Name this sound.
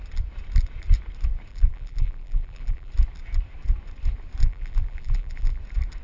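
footsteps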